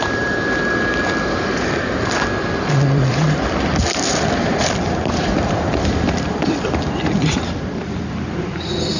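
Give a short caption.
Footsteps on a dry grass lawn.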